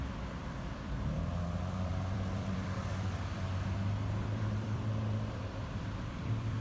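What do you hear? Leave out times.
A vehicle engine running steadily with a low hum amid passing road traffic.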